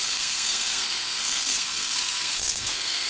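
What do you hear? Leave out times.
Plastic K'nex roller coaster cars rolling along the track: a steady rushing hiss that swells in repeated short surges as the train runs through the course.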